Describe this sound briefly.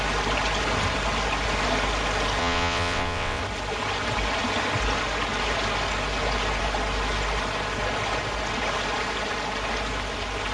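Steady rush of a flowing mountain stream, with a low hum underneath.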